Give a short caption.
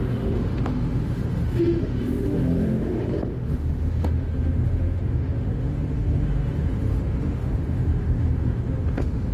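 Car engine and road noise heard from inside the moving car's cabin: a steady low rumble, the engine pitch rising and falling with the driving.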